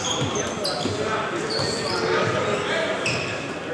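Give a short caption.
Indoor volleyball rally in a reverberant gym.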